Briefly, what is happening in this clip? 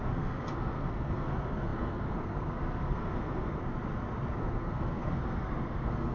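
Steady road noise inside a car cruising at about 65 mph: tyres on the highway and the engine running under a constant drone, with a few faint light clicks.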